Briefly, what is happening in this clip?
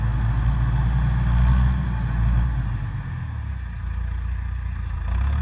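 A John Deere 310E backhoe's four-cylinder diesel engine throttling up and down as it works.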